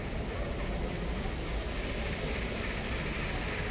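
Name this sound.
model train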